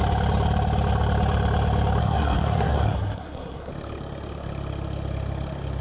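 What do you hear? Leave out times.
Old farm tractor engines running as tractors are driven up and parked.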